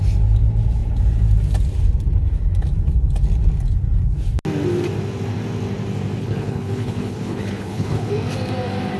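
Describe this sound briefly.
Car driving at night: a noisy rush of road and wind noise.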